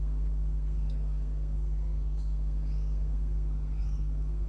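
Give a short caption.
Northern goshawk chicks begging while being fed.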